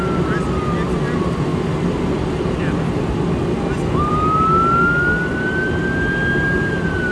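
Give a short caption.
An emergency-vehicle siren wailing.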